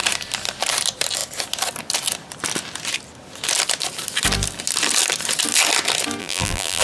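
Foil trading-card pack wrapper crinkling as it is handled, then pulled open along its crimped seam, louder in the second half.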